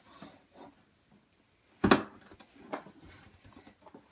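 Fingernails picking and scratching at the packing tape on a cardboard shipping box, with a sharp crack about one and a half seconds in, followed by a smaller one a second later.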